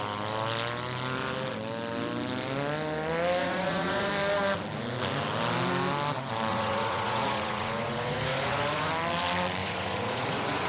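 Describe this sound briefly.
Engines of several demolition derby cars racing together, many overlapping revs rising and falling in pitch as the drivers accelerate and lift off.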